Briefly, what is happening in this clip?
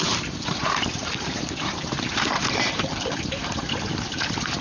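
Pot of rice boiling hard over a wood fire, a steady bubbling hiss.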